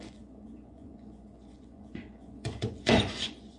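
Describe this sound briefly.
Kitchen knife cutting Brussels sprouts in half on a paper plate: a few sharp knocks as the blade goes through onto the plate.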